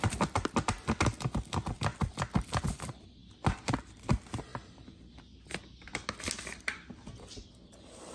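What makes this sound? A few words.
water tap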